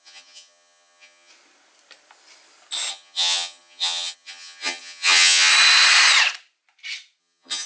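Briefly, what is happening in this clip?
Cordless power ratchet spinning bolts out of a Honda 2.4 engine's bottom end, in a string of short runs.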